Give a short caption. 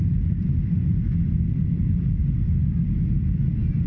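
Steady low rumble of a Boeing 737-800's CFM56-7B jet engines and rushing air, heard inside the cabin over the wing shortly after takeoff, with a faint steady high tone.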